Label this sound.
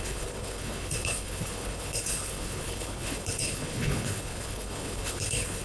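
computer mouse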